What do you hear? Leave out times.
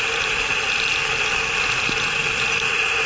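Steady outdoor background hiss and hum, even throughout, with a few faint scattered clicks.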